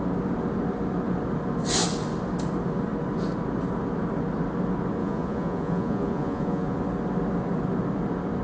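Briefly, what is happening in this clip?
Steady hum of a CNC mill and shop machinery, broken by short bursts of compressed-air hiss from the mill.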